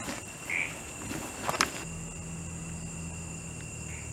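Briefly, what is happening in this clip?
A night chorus of crickets trilling steadily and high-pitched.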